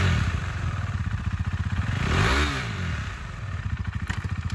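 2020 KTM 390 Duke's single-cylinder engine idling, blipped once about halfway through: the revs climb and fall straight back to idle.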